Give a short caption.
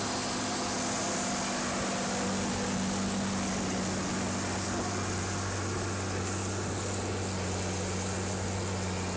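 New Holland TG285 tractor's six-cylinder diesel engine running steadily under load while pulling a four-furrow plough.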